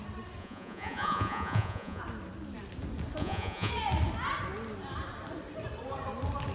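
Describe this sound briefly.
A futsal ball being kicked and bouncing on a sports-hall floor, with players' footsteps, and voices calling out across the court in a large hall.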